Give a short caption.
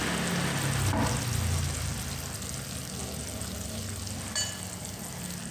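Duck pieces in a reduced coconut-water braising sauce sizzling in a metal wok, the sound slowly dying down because the stove has just been turned off.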